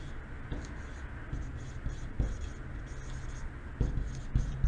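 Dry-erase marker writing on a whiteboard: a run of faint strokes and scratches, a little louder in the second half.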